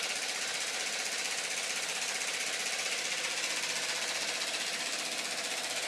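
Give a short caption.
Flapping-wing mechanism running, its plastic wings beating rapidly with a dense mechanical rattle.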